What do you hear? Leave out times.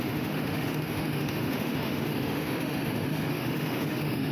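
Multi-crop legume thresher running steadily under power, a continuous machine drone, while dry legume stalks are fed by hand into its hopper.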